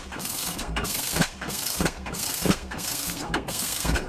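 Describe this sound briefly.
Circa 1926 Reid Type A two-cycle hot-tube-ignition oil-field engine running steadily.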